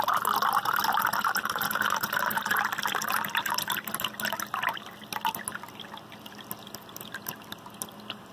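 Water poured into a metal cup holding an ice cube, starting suddenly about half a second in and splashing for about five seconds, then tailing off into scattered drips.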